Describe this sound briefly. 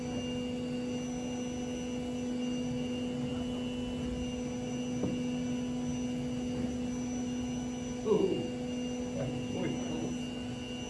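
CNC machining centre milling stainless steel with a four-flute WIDIA WCE4 solid carbide end mill: a steady high-speed spindle and cutting whine.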